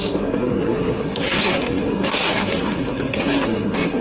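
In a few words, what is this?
paper bag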